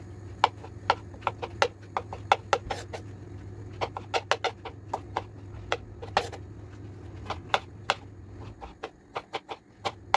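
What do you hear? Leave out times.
Kitchen knife dicing peeled tomatoes on a plastic cutting board.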